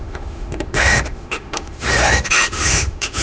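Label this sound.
hand file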